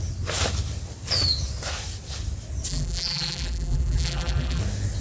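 A small bird giving three short chirps that fall slightly in pitch, about two seconds apart, over faint outdoor ambience with a few soft rustles or steps.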